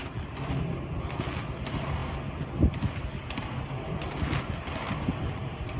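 Hard 80 mm, 85A inline skate wheels rolling on asphalt, a steady rolling noise, with wind on the microphone and one sharp knock about three seconds in.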